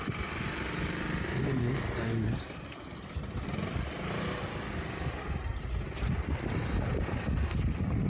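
A motor scooter engine running close by, with irregular low rumbles through the second half.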